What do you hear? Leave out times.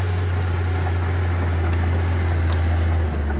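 Komatsu D37P crawler bulldozer's diesel engine running under working load, a steady low drone that sags briefly a few times.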